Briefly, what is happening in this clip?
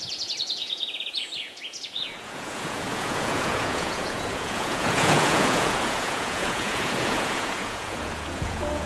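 Songbirds chirping and twittering busily.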